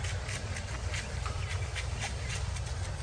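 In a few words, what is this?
footsteps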